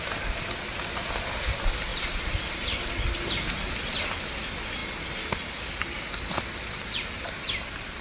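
Feathers being plucked by hand from a wet duck, with small irregular clicks and rustles as each pull comes away. A few short falling bird chirps sound in the background.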